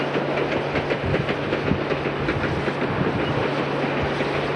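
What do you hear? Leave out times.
Passenger train running at speed, heard from a vehicle pacing it alongside the track, with heavy wind noise on the microphone and a steady low hum.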